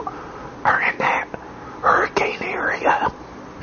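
A man whispering close to the microphone in two breathy stretches, a short one about a second in and a longer one from about two seconds.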